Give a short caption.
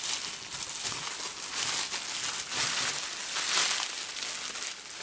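Clear plastic wrapping crinkling and crackling continuously as a taped, plastic-wrapped bundle is handled, pulled open and lifted.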